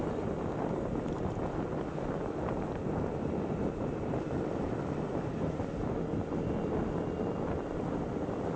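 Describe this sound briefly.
Wind rushing over the microphone on a moving motorcycle, with the engine running steadily underneath as it rides along.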